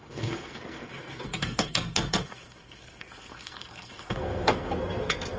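Stainless steel pot and mesh strainer clinking and clattering. Then, from about three and a half seconds in, a steady stream of water is poured into the pot over chopped lemon peel, rinsing it.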